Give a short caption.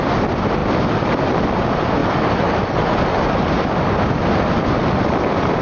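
Steady wind rush buffeting the microphone of a camera moving along a road, mixed with road noise, loud and unbroken throughout.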